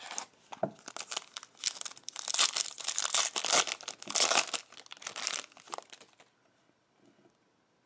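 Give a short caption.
Foil wrapper of an O-Pee-Chee Platinum hockey card pack being torn open and crinkled by hand.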